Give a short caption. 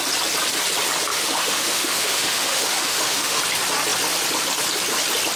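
Battered chicken deep-frying in a vat of hot oil: a steady sizzle, with a couple of light knocks.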